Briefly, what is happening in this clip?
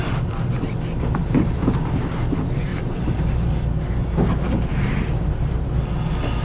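Handling noises on a tabletop: a rubber mat being smoothed and a cardboard case box being lifted and set down, with scattered soft knocks and rustles over a faint steady low hum.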